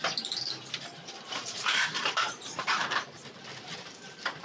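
Small caged birds chirping in short high calls, among light taps and clicks from a metal screen door being fitted into its frame, with two sharp knocks about two seconds in.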